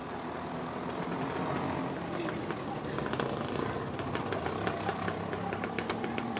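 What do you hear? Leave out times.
Three-wheeler (auto-rickshaw) engine running, getting steadily louder.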